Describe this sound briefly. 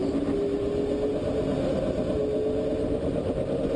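Go-kart motor running hard, heard from the kart itself, over continuous laps.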